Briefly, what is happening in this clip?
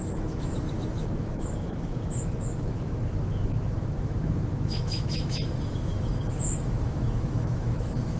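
Small birds chirping.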